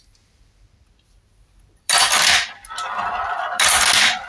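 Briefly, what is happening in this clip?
Marbles clicking and rattling against each other and plastic as they are handled. After a short pause, a stream of marbles starts rolling and clattering loudly through the plastic marble run track and into its funnel bowl.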